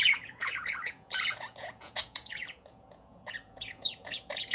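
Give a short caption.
Ballpoint pen scratching across ruled notebook paper while writing cursive letters in one continuous line: quick, irregular strokes with short pauses as the pen moves on.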